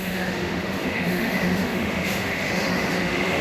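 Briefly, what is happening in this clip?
Intermodal freight cars rolling past at speed.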